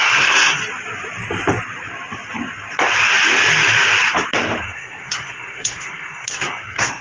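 Leather welding gloves being handled: two stretches of rough rustling friction as a glove is worked right side out, then a run of about seven sharp snaps and slaps as the leather is flicked and pressed flat.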